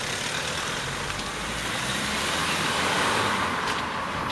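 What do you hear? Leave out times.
A police patrol car driving off down the road, its engine and tyres heard as it pulls away, without a siren.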